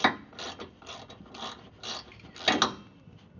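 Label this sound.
ratchet wrench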